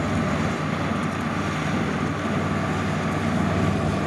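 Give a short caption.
Kubota DC70 rice combine harvester, fitted with a larger 100-series engine, running under load while harvesting: a steady engine-and-threshing drone with a steady whine.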